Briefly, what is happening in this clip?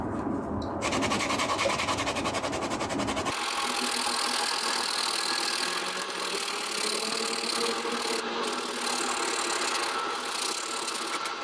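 Scratchy rubbing of an abrasive being worked over the edge of a leather panel.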